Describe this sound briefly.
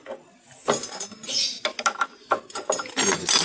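Metallic clinks and clicks of a star-head (Torx) L-key being handled and fitted to the bolts of a scooter's front disc brake caliper.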